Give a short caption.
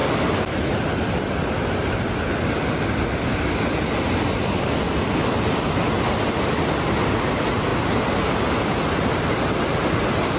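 Loud, steady rushing of a fast whitewater mountain river running over rocks.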